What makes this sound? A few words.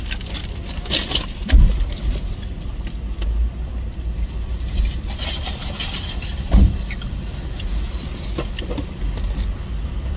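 paper bag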